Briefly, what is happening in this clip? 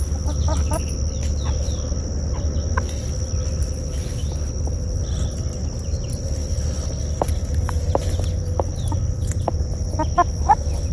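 Backyard hens clucking softly as they forage.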